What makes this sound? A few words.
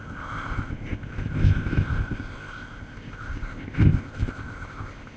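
skiing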